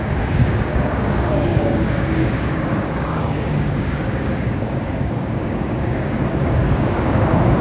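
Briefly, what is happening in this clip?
Road traffic passing steadily, with wind buffeting the microphone.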